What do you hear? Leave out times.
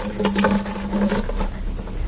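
Light pattering taps and scrapes of a puppy's paws and claws on concrete as it moves around a tortoise.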